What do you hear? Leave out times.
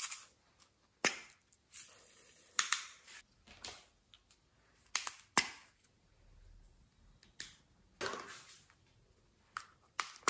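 Small plastic glitter cases clicked open and snapped shut, a dozen or so sharp plastic snaps, with short hissing stretches of glitter being shaken out between them.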